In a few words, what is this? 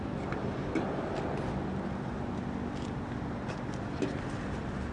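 engine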